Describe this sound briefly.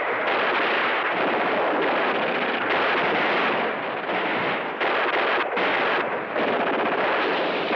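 Heavy battle gunfire from a war-film soundtrack.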